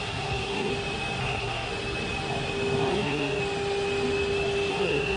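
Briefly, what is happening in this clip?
Freedom Machine Tool Patriot CNC router running.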